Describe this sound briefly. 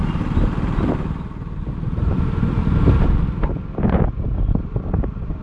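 A car driving on the road, with steady engine and road noise.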